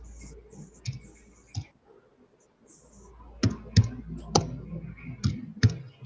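Computer keyboard being typed on: faint separate key clicks, a few scattered at first, then a quicker run of them a little past halfway.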